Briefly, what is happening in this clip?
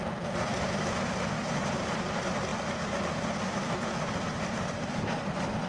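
Yanmar VIO50 mini excavator's diesel engine running steadily while the machine pushes its arm against a tree trunk.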